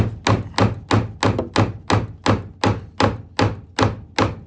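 Claw hammer driving the captive nail of a plastic nail-on electrical box into a wooden wall stud: about fourteen quick, even blows, roughly three a second.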